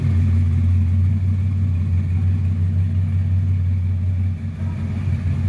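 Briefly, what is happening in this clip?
The 1969 Dodge Super Bee's 440 Six Pack V8 idling steadily with a loud, deep exhaust note after a cold start.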